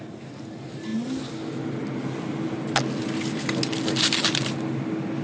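A glass-door grocery freezer case is opened, and a steady hum comes up. Then comes a sharp click, and a plastic bag of frozen lumpia crinkles as it is handled on the shelf.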